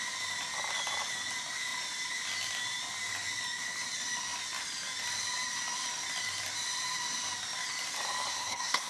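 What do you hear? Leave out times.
Small electric motor and plastic gear train of a 3D-printed Klann-linkage walking robot running with a steady high whine and light gear clicking.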